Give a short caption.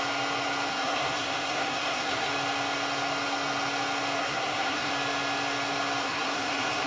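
Heat gun blowing steadily with a motor hum, shrinking heat-shrink tubing over a wire splice.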